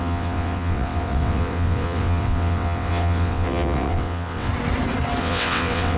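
Caterpillar hydraulic excavator running: a steady diesel rumble with a humming hydraulic tone as the loaded bucket swings over a dump truck. Near the end comes a short rushing sound as the bucket dumps soil into the truck bed.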